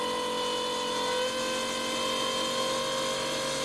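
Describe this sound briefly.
Aeromotive 3.5 gallon-per-minute brushless spur-gear fuel pump running on a flow test bench at about 60 psi.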